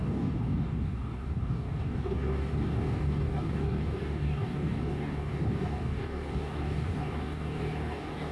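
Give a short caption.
Vespa GTS 300 scooter's single-cylinder engine running as the scooter rides along, with road and wind noise.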